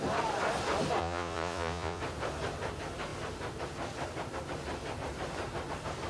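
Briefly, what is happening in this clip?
Brienz Rothorn Bahn rack steam locomotive.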